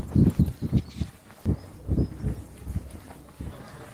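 Footsteps on stone paving: soft low thuds about two or three a second, fading out near the end.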